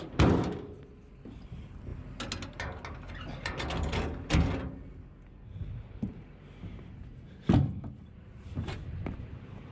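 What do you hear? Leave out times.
Clicks and knocks of hands working on an excavator's engine compartment, the engine not running.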